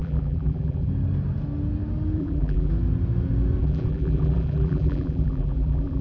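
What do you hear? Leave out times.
Wright Streetlite single-deck bus engine idling steadily.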